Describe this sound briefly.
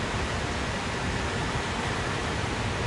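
Steady, even rushing noise of a running CNC glass cutting line and its factory floor, with no distinct knocks or clicks.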